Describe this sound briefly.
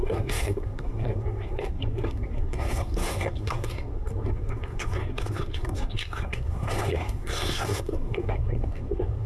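Close-miked eating of braised beef: wet biting and chewing along with the meat being torn apart by gloved hands, a dense, irregular run of clicks and squelches. A steady low hum runs beneath.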